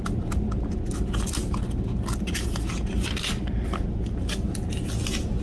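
Thin pages of a large study Bible being flipped one after another, a steady run of crisp rustles and soft paper snaps, with two sharper flicks, a little under one and a half seconds in and again about halfway through.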